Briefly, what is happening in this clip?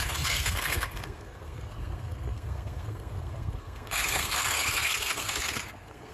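Radio-controlled rock crawler picking its way over rocks and gravel.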